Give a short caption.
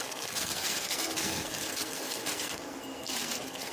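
Heavy 9-mil polyethylene tarp crinkling and rustling as it is hauled and draped over a cattle-panel arch, in an irregular run of crackling rustles.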